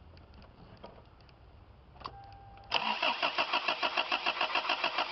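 The starter motor cranks the Toyota Cressida's engine from about three seconds in, after a click, in a fast, even rhythm, and the engine never catches. This is a fuel-delivery test with the carburetor fuel line off: no fuel comes, so the mechanical fuel pump is judged bad.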